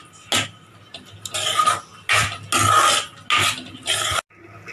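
Metal ladle stirring and scraping thick cooked semolina dough around a kadhai, in a series of uneven scraping strokes. The rava has absorbed the water and is being worked into a single ball of dough.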